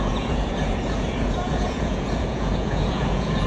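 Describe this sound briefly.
Steady railway-station background noise: a constant low hum and rumble, with faint short chirps and distant voices over it.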